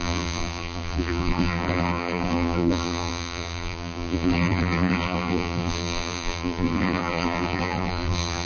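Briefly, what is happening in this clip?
Scuba diver breathing through a regulator underwater.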